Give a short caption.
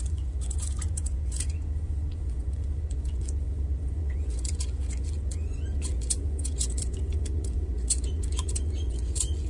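Oily steel pistons of an axial-piston hydraulic pump sliding and clicking as they are fitted into the bores of the cylinder block: many small metallic clicks and taps.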